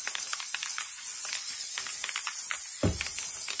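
Aerosol can of spray adhesive spraying in a steady hiss with a crackle of small clicks, coating a wooden cutout inside a cardboard box. There is a soft low bump about three seconds in.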